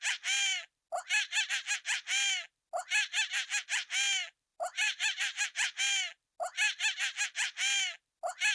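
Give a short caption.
Monkey laughing: a rapid run of about eight to ten high-pitched chattering calls.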